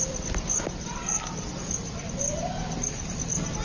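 Insects chirping in a fast, even, high-pitched pulse. Two sharp clicks sound just before the first second; the second one is louder.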